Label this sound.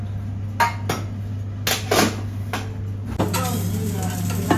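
cutlery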